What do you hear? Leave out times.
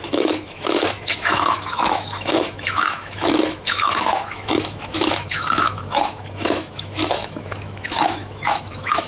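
Crushed clear ice being bitten and chewed.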